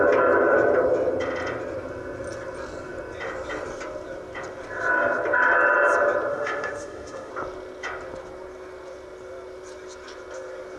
Tallinn, Baltijaam electrical pole - Tallinn, Baltijaam electrical pole (recorded w/ kessu karu)
hidden sound, contact mic recording of a tower holding electrical wires outside Nehatu Café at Tallinn's main train station